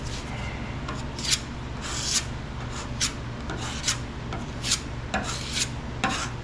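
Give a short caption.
Hand sanding of primed car bodywork with a sanding block, a rubbing, rasping sound. It starts as a fast run of back-and-forth strokes.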